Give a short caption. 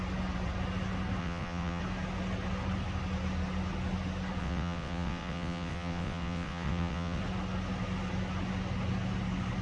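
Heavy truck engine running steadily at a constant speed, with a strong low hum.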